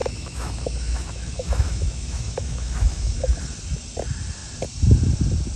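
Footsteps through grass, with a steady high drone of insects behind them and a few faint short chirps.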